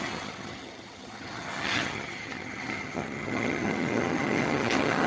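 Diesel train running along the line: a steady rumble and rush that dips a little and then builds again, with a few sharp wheel clicks near the end.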